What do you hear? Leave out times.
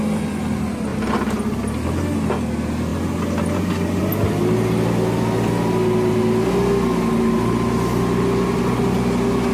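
Forklift engine running as the forklift is driven.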